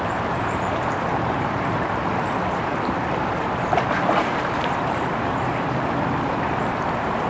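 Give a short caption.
Shallow gravel creek running steadily, a continuous rush of water.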